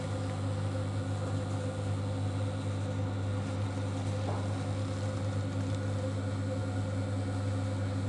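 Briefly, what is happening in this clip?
ED9M AC electric multiple unit heard from inside the carriage while running: a steady low hum with even rolling noise, and a couple of faint clicks.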